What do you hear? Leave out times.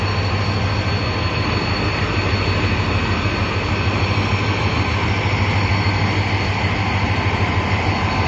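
Pakistan Railways diesel-electric locomotive's engine running with a loud, steady low drone as the locomotive rolls slowly past close by, hauling passenger coaches.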